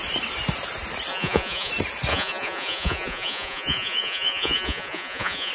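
Footsteps on a rocky dirt trail, irregular dull steps about every half second, with a bird chirping in short runs of quick notes over a faint steady outdoor background.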